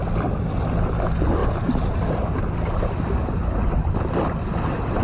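Wind buffeting the microphone as a steady low rumble, with outdoor background noise and no distinct events.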